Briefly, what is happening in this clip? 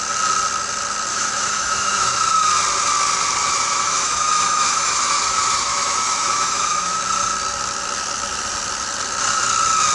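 Bench-mounted wire wheel running with a steady whine while a rifle's steel barrel and action are pressed against it. Each time the metal is pushed in, the motor's pitch dips and the wires scrub with a hiss. This is carding off loosened, converted rust ahead of rust bluing.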